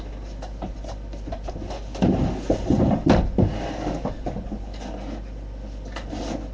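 Rummaging for felt-tip markers among drawing supplies: scattered light clicks and knocks, with a cluster of louder knocks and one sharp click about three seconds in.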